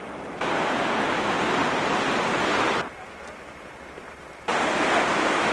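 Ocean surf breaking on a rocky shore, a steady rushing noise. It jumps abruptly louder under half a second in, drops away suddenly about two and a half seconds in and comes back just under four and a half seconds in.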